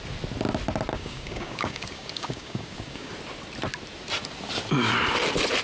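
Handling noise in an inflatable fishing boat: a cluster of sharp knocks and taps about a second in, single clicks near two and near four seconds, then a short pitched, wavering sound near the end.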